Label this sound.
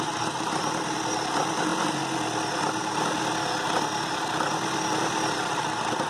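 tractor engine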